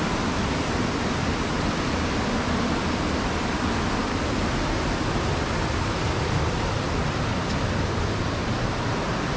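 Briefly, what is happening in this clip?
Steady rushing of a fast mountain river running white over rocks, an even roar with no breaks.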